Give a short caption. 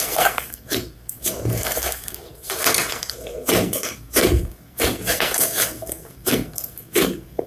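Large mass of homemade slime being kneaded, stretched and poked by hand: irregular sticky clicks and pops.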